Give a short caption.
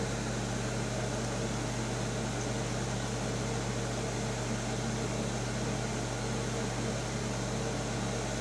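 1975 Amana Radarange RR-6W microwave oven running on slow cook with its magnetron switched on: a steady, unchanging hum with a strong low drone under fan noise.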